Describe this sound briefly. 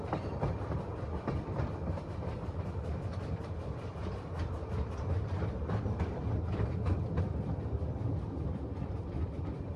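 Narrow-gauge passenger carriage rolling along the track, heard from on board: a steady rumble of the wheels with frequent clicks as they run over rail joints and pointwork.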